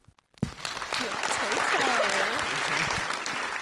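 Audience applauding, starting about half a second in and dying away near the end, with a voice or two heard over the clapping.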